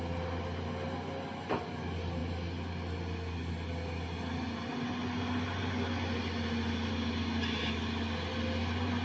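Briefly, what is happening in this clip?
Sany SY220C-9 hydraulic excavator's diesel engine running steadily while it digs soil, with four short sharp knocks spread through the stretch.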